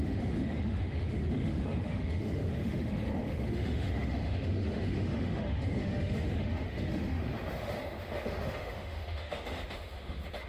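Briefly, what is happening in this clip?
A freight train of empty flat wagons rolling past close by, its wheels rumbling and clattering over the rails.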